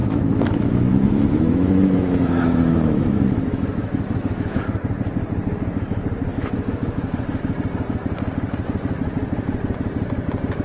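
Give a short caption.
Cruiser motorcycle engine running at low road speed, heard from the rider's seat: a steady low, rapidly pulsing engine sound.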